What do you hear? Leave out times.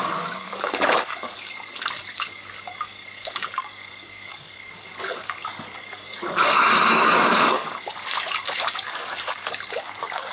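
Elephants drinking at a waterhole: water splashing and sloshing in irregular bursts.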